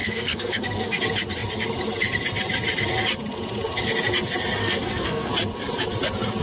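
A metal lathe is running while the cutting tool turns a brass rod. The cut makes a steady rasping hiss, with irregular sharp clicks from the chips.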